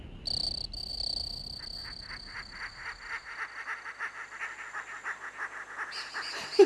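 Woodland animal chorus of insects and frogs: thin steady high trilling with a pulsing croak repeating about five times a second. Near the end a person breaks into loud laughter.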